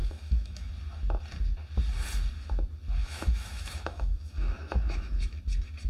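Irregular clicks, taps and brief scrapes of a stir stick working resin in a mixing cup.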